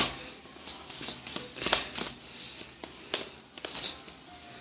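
Hands handling a doll's hair close to the microphone: scattered rustling with small sharp clicks, the clearest just after the start, about two seconds in and around three and a half to four seconds.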